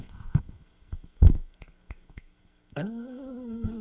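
Headset microphone being handled, possibly at its mute switch: a scatter of small clicks and taps with one louder knock about one and a half seconds in.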